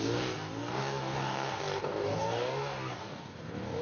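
Race UTV engine revving hard, its pitch climbing and dropping several times.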